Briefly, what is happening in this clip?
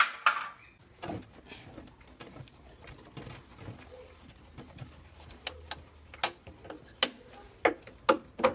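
Rusted sheet steel of a Vespa PX150 chassis floor being pulled and broken away by hand.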